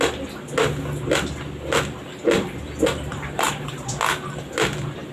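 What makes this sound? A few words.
chewing rice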